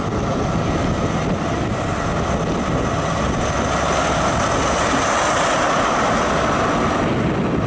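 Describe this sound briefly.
High Speed Train (InterCity 125) moving slowly along the platform: the Mark 3 coaches roll past over the steady drone of a Class 43 power car's diesel engine.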